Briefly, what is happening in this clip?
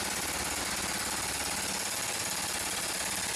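Teeth-cutting machine chiselling teeth into round chainsaw file blanks: a loud, rapid, steady mechanical hammering.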